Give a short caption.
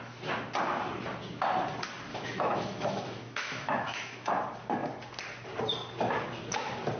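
Hands and forearms striking the wooden arms of a wing chun wooden dummy (muk yan jong).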